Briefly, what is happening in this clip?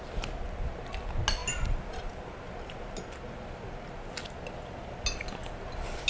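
Cutlery clinking against plates and dishes now and then: the small scattered knocks of people eating at the table.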